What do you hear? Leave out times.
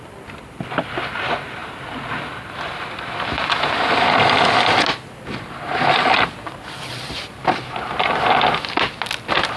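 Paper model train cars rustling and scraping along a wooden floor, in irregular stretches of crinkling with scattered sharp clicks.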